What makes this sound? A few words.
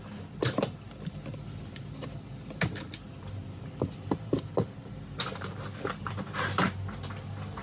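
objects handled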